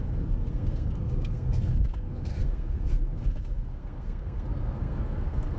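Steady low road and engine rumble of a moving car, heard from inside its cabin.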